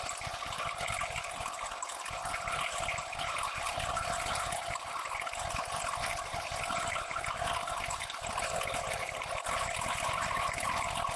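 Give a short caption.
Face-milling cutter on a metal planer mill cutting along a long metal bar, a steady spraying hiss of the cut and flying chips with a faint steady tone underneath.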